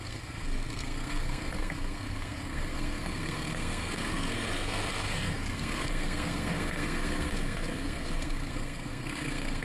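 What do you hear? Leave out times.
Dirt bike engine running under way on a rough, stony dirt track, with rattling and clatter from the bike over the ground and wind on the microphone.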